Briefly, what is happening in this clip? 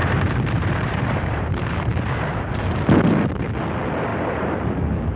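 Artillery fire and shell bursts.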